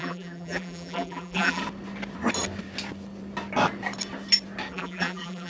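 Steel winch cable being hand-fed through its holders on a truck frame: scattered rubbing and scraping with light metal clinks, the loudest about three and a half seconds in, over a steady low hum.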